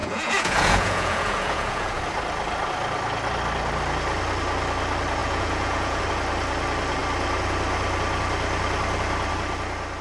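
Heavy vehicle engine, of the kind used in a bus: it surges louder about half a second in, then settles into a steady low idle that fades out near the end.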